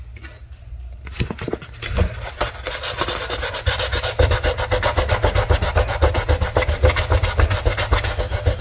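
400-grit sandpaper rubbed in rapid back-and-forth strokes over the plastic body of a 1/14-scale RC Lamborghini Huracan, sanding out crash scratches before a repaint. The strokes start about a second in and grow louder and steadier from about two and a half seconds in.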